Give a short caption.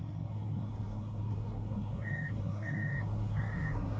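Diesel engines of heavy earthmoving machines, a wheel loader and a motor grader, running.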